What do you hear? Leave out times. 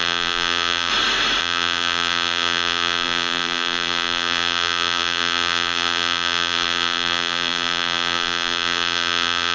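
Loud, steady din of a ship's engine room machinery, with several steady whining tones over a low hum.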